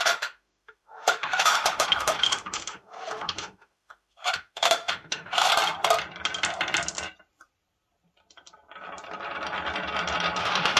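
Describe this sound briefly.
Several balls rolling down wavy grooved wooden tracks, a rolling rattle full of clicks as they knock against the groove walls and each other.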